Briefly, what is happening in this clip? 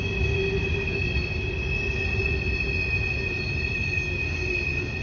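A train rolling through a tight curve with a steady low rumble, its wheel flanges squealing in several high, held tones that run throughout.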